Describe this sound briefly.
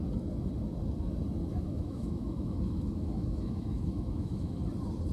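Steady cabin noise of a Boeing 737-800 jet airliner climbing after takeoff, heard inside the cabin: engines and rushing air blend into a constant low rumble.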